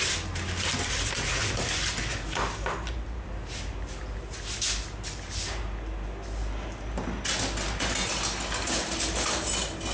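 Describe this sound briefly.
Wooden spoon beating margarine and sugar in a plastic mixing bowl: irregular knocks and scrapes of the spoon against the bowl.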